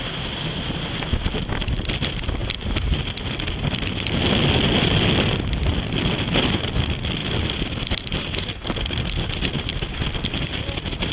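Storm wind buffeting the microphone on an open dive boat in rough, breaking sea. A stronger gust swells up about four seconds in and lasts over a second, with scattered sharp crackles throughout.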